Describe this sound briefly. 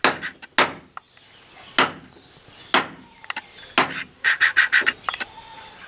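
Ball-peen hammer striking a wooden-handled chisel, cutting into a wooden door-frame post.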